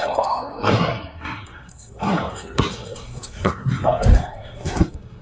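Basketball dribbled on a hardwood gym floor: a string of sharp bounces at an uneven pace.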